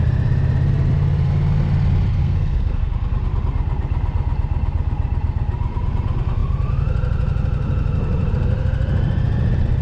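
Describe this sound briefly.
Motorcycle engine running on the road, a loud, steady, deep rumble.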